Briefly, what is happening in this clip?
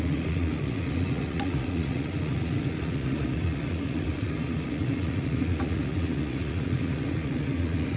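A steady low rumble, with faint scattered clicks and scrapes from a wooden spatula tossing spaghetti in a nonstick frying pan.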